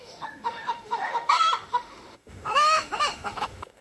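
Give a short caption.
Gull calls over a steady rushing noise.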